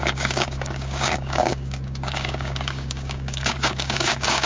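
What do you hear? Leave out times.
A sealed package being torn open and handled: irregular crinkling, tearing and scraping noises, over a steady low hum.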